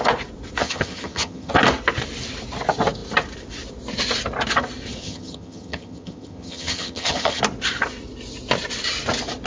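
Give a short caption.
Paper sales brochures being leafed through and slid over one another by hand: irregular rustling with sharp page flicks.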